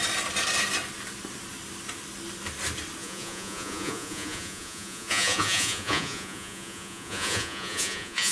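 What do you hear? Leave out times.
Plastic slotted spatula scraping and knocking against a nonstick frying pan and a plate as cooked semolina flatbreads are lifted out, in irregular short bursts.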